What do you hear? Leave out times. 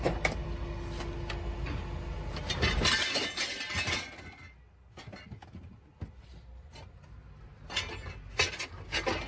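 A cordless power tool run in short bursts on bolts, with metal clinks and knocks of bolts and tools being handled.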